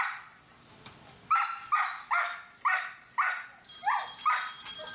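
Dog barking repeatedly: about nine short, high-pitched barks in uneven clusters, with a pause of about a second and a half near the start.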